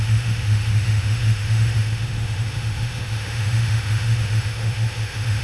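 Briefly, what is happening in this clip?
KTM 990 Adventure R's V-twin engine running steadily at cruising speed, mixed with steady wind rush on a helmet-mounted microphone.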